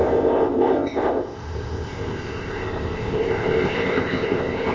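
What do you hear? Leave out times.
Amtrak train's locomotive horn sounding as the train approaches.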